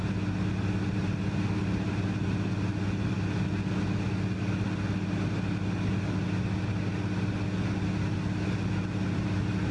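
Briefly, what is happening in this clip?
A De Havilland Canada DHC-2 Beaver floatplane's piston engine and propeller running steadily in cruise flight, heard from inside the cabin. The low, even drone is loud and does not change, over a wash of air noise.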